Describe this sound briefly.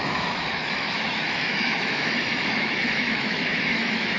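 Electric passenger train passing through the station at speed: wheels rolling on the rails make a loud, steady rush.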